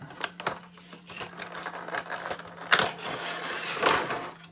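A cardboard figure box being opened by hand and its clear plastic insert slid out: a run of clicks, scrapes and plastic crinkling, sharpest about three seconds in and again about a second later.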